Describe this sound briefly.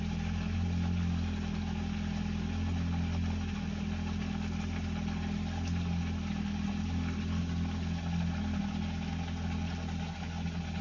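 2020 Yamaha FX SVHO jet ski's supercharged 1.8-litre four-cylinder engine idling steadily on its trailer, run out of the water with a garden hose feeding it cooling water.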